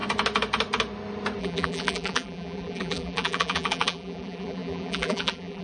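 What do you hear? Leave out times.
Typing on the full-travel keyboard of a 1976 Wang 2200F minicomputer, sped up into a dense, rapid run of key clicks over a steady low hum.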